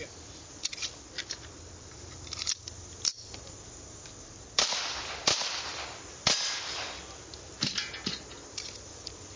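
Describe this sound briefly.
A string of pistol shots fired at steel plate targets, irregularly spaced, with the steel plates clanging and ringing as they are hit.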